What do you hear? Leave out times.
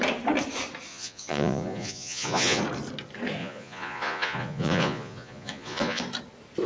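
Irregular clicks, knocks and rustling from gloved hands handling wires and miniature circuit breakers in a metal electrical distribution panel.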